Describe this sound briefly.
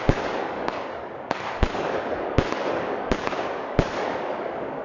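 Consumer firework cakes firing.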